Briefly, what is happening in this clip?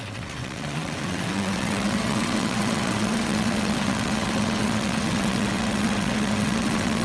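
Front-loading garbage truck with a McNeilus body, its diesel engine revving up and holding in several stretches to drive the hydraulic arms as a commercial dumpster is lifted over the cab and emptied.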